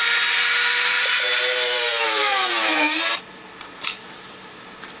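Dremel rotary tool cutting into a wooden cabinet panel: a steady high whine over loud grinding, its pitch falling in the second half. It cuts off abruptly about three seconds in, leaving quiet with a couple of light knocks.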